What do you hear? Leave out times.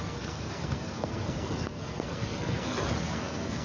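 Outdoor waterside noise: wind on the microphone and water, under a low steady hum of ship engines, with a few sharp clicks.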